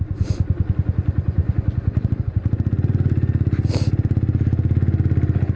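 Kawasaki W175's air-cooled single-cylinder engine running under way, its exhaust beat a quick, even pulse. The beat grows faster and steadier about halfway through as the revs pick up. Two brief hisses come about half a second in and about four seconds in.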